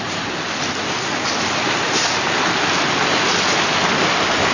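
Small mountain stream rushing over rocks and a little waterfall: a steady hiss of falling water that grows a little louder about two seconds in.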